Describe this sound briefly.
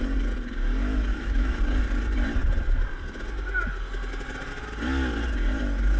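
Engine of a SmartCarb-equipped KTM dirt bike running under load as it climbs single track, its pitch rising and falling constantly with the throttle.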